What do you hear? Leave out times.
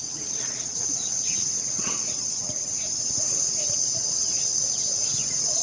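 Steady high-pitched insect chorus in the countryside, with faint background sounds below it.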